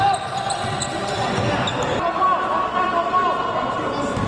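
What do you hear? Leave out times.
Live basketball game in a gym: a ball dribbling and bouncing on the hardwood court, with players' and bench voices calling out and talking over it throughout, echoing in the hall.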